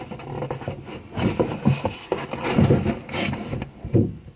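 Cardboard toy box being picked up and handled, scraping and rubbing with a series of irregular knocks that begin about a second in.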